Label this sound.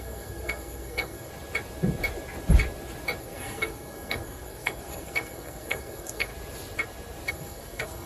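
ticking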